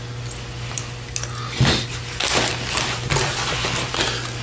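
A hand rummaging inside a backpack: rustling and soft knocks as items are handled, with several louder bumps about two, two and a half and three and a half seconds in.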